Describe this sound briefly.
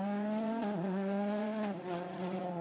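Ford Fiesta RS WRC rally car's turbocharged four-cylinder engine working hard.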